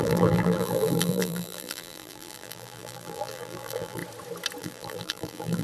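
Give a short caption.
Scuba diver breathing underwater through a regulator.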